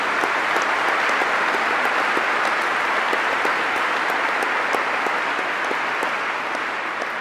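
Audience applauding steadily, the clapping easing off slightly near the end.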